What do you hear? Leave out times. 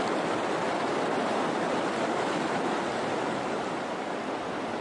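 Shallow river running over a rocky bed.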